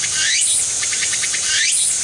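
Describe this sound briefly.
Tsukutsukuboshi cicada (Meimuna opalifera) singing.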